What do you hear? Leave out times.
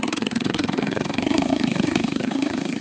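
Small step-through motorcycle's engine running as it pulls away.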